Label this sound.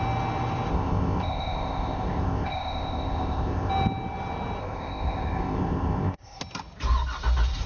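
car chime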